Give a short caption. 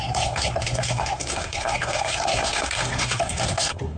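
Egg whites being whipped in a plastic tub with a homemade whisk cut from a plastic water bottle.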